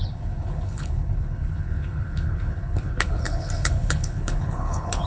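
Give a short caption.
A cat eating.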